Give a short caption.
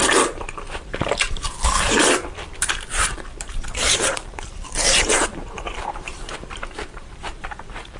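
Close-miked bites into crisp, juicy watermelon flesh, with crunching and wet chewing.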